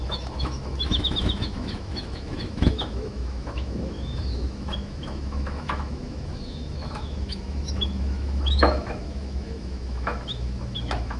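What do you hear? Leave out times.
Canaries in a cage.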